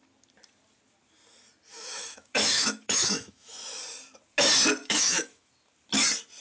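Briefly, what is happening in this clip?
A man retching and coughing over a toilet while vomiting.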